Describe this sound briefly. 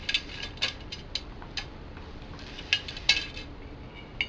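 Bicycle spokes clicking and jingling against the hub motor's flange and the rim as they are threaded through and laced.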